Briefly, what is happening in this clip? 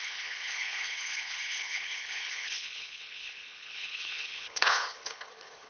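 Electric arc welding on a steel C-channel and threaded rod.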